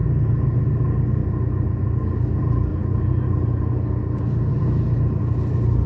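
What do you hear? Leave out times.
Car engine running as the car drives slowly over a dirt road, heard from inside the cabin as a steady low hum.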